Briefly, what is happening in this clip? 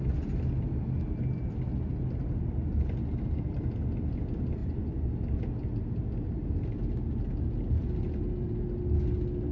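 Inside the cabin of an Airbus A330-300 taxiing: a steady low rumble from its turbofan engines at taxi power and the rolling airframe, with scattered short knocks and rattles.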